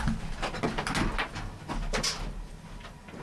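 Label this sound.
handling noise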